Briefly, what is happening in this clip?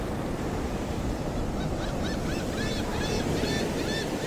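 Shallow surf washing up over the sand and draining back, a steady rushing.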